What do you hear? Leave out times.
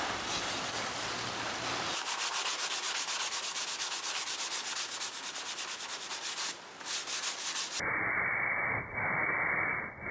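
Hand sanding the edges of cut plywood pieces with sandpaper: steady back-and-forth rasping strokes.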